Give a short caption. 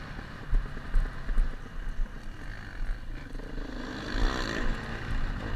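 Motocross bike engine heard from an onboard camera, revving up and dropping back again and again as the rider works the throttle around the track, over a low rumble of wind on the microphone. Short knocks and thumps from the rough track.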